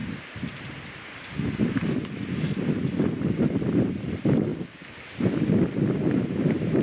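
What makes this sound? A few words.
wind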